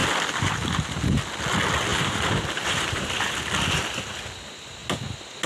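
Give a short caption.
Nails being hammered into birch logs.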